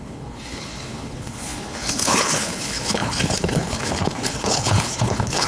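Irregular sharp clicks and light knocks over a faint hiss, starting about two seconds in and coming several times a second without a steady beat.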